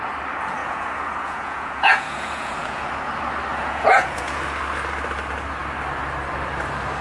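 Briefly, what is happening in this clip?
Small black-and-tan dog barking in single short barks.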